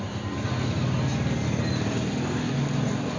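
A steady low engine hum, as from a vehicle idling.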